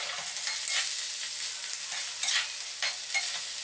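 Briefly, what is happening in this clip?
Shelled clam meat frying in oil in a cast-iron kadai, sizzling steadily as it is roasted until crisp.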